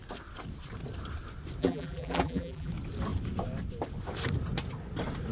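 Scattered knocks and rustling from handling in an aluminum jon boat as a gloved hand reaches for a hooked northern pike, over a steady low rumble.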